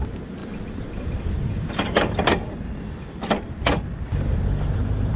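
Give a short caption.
Knocks and rattles of a small motorcycle's metal parts being handled, over a low steady rumble.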